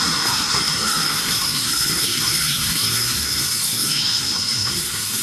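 A steady high-pitched insect trill, which stops about five seconds in, over a low outdoor rumble.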